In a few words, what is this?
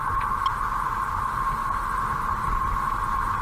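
car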